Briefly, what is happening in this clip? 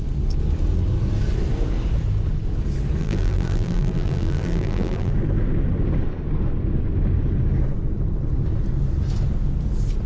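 Suzuki car's engine running with a steady low rumble, heard from inside the cabin as the car is driven.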